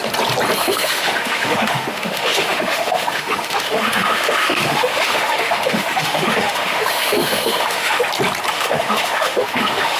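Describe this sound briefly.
Water lapping and splashing against the hull of a small boat, an irregular patter of small slaps and trickles.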